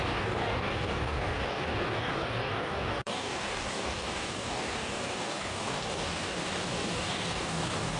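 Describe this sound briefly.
Muddy flash-flood water rushing steadily over open ground.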